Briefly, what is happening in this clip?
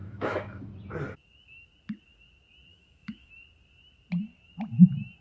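American black bear huffing.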